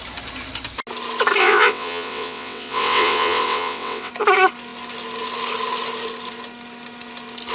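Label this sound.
lathe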